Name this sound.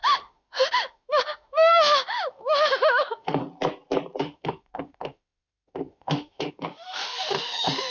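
woman crying out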